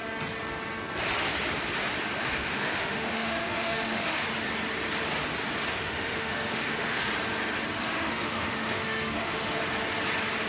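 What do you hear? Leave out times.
Horizontal hydraulic baler for shredded paper and cardboard running, its hydraulic power unit giving a steady hum over loud mechanical noise.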